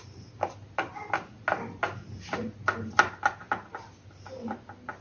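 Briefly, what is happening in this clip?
Knife sawing through a soft white-bread sandwich on a plastic cutting board.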